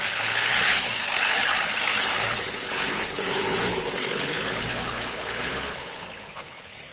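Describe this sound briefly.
Off-road jeep's engine revving in repeated surges as it climbs out of a steep, muddy bank.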